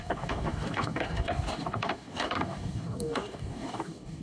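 Footsteps of several people on a narrow raised wooden plank walkway, the boards knocking and creaking irregularly, about two sharp knocks a second.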